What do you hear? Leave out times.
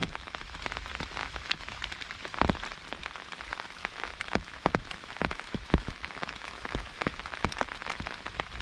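Rain falling on an umbrella: a steady patter with many individual drops striking sharply and irregularly.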